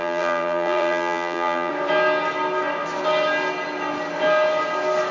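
Several church bells ringing together, their strokes overlapping and ringing on, with a fresh stroke about every second.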